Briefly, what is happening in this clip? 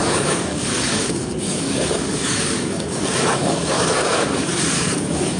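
Hands squeezing and crumbling damp red dirt in a plastic basin, the clumps falling back onto the pile.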